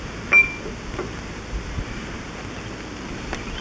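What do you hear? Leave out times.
Metal timing gears of a David Brown 1200 tractor engine clinking as the idler gear is slid onto its shaft and meshed with the neighbouring gears.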